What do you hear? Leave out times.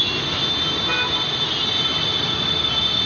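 City road traffic: a steady wash of engines and tyres.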